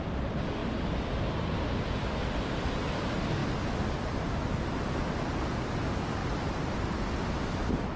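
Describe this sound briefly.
Steady rushing of flowing river water.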